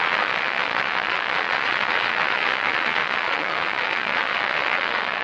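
Studio audience applauding steadily, fading out near the end.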